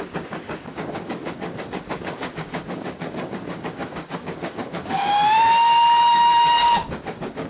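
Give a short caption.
Great Western Railway steam locomotive working under steam, its exhaust beating in a fast, even rhythm.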